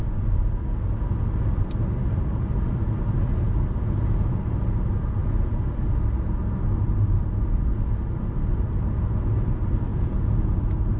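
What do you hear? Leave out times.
Steady road and engine rumble heard from inside a moving car's cabin.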